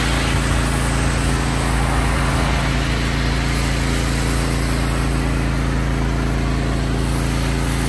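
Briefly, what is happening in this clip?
Pressure washer running steadily, powering a foam cannon that hisses as it sprays snow foam onto a car.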